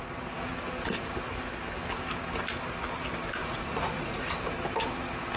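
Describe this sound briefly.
Metal chopsticks and a spoon clinking and scraping against a pot of chicken soup while eating.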